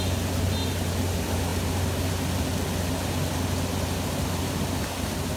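Water pouring steadily over a small concrete weir into a churning pool: an even rushing hiss with a low rumble underneath.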